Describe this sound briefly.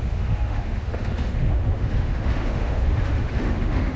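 Wind buffeting an action camera's microphone on a mountain bike descending a dirt singletrack, with the tyres rolling over the dirt and scattered clicks and rattles from the bike.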